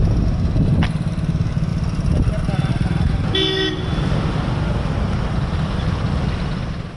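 Street traffic sound with a steady low rumble and one short car horn toot about three and a half seconds in. The sound fades out near the end.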